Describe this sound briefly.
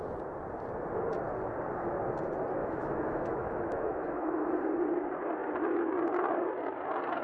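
Mitsubishi F-2A fighter's single F110 turbofan at take-off power as the jet climbs away after lift-off.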